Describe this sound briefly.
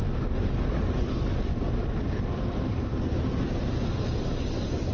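Freight train of autorack cars rolling past, a steady rumble of steel wheels on rail.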